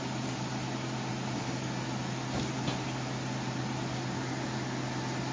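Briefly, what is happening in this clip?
A knife chopping on a wooden cutting board, three sharp knocks.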